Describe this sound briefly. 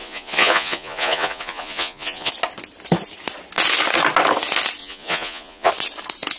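Blocks of dyed gym chalk being crushed and crumbled by hand: a dense, irregular crunching and crackling.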